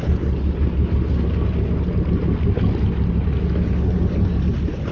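A boat's engine running with a steady low drone, with wind noise on the microphone.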